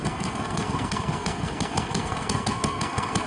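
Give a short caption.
Vintage stationary engines running in turn: a rapid, even beat of sharp exhaust strokes first.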